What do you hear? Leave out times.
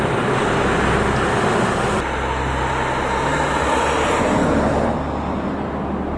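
Road traffic on a city street: several cars pass one after another, each swelling and fading, over a low engine hum.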